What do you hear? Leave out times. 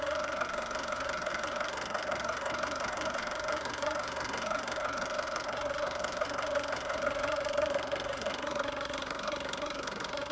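Volvo Penta marine inboard engine running steadily at idle, heard close up in the open engine compartment.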